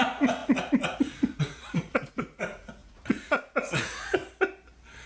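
A person laughing hard in a quick run of short bursts, each dropping in pitch, fading out about four seconds in.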